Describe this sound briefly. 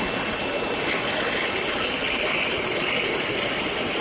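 Walk-behind concrete floor grinder running steadily as its grinding head takes off an old yellow epoxy line marking.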